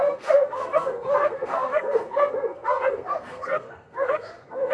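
Many dogs barking and yipping together, a quick run of short barks, several a second, with a brief lull about four seconds in.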